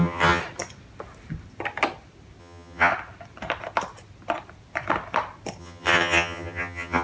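Clips clicking and tapping against the plastic tray of an art-set case as they are handled and pushed back into their slot: a run of separate sharp clicks and knocks with short pauses, busiest about five and a half seconds in.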